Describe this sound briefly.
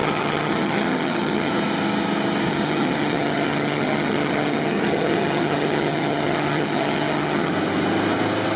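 Off-road competition 4x4 engine running hard under load while its big lugged mud tyres spin, spraying sand and wet mud.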